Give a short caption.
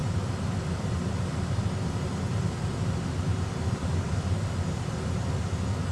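Steady low rumble of Airbus A320 cockpit background noise, the airflow and engine sound of the aircraft on approach.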